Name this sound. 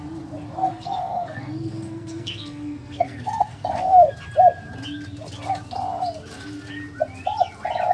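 bird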